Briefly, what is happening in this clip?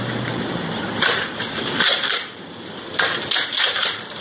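Toy foam-dart blasters clicking as they are cocked and fired.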